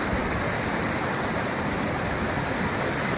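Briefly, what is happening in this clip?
Steady rush of water with wind on the microphone: a small river running high and muddy in flood after heavy rain.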